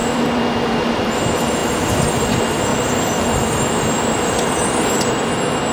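Shinkansen 923-series Doctor Yellow inspection train approaching along the track, a steady running rumble with a few steady tones and a faint high hiss over it.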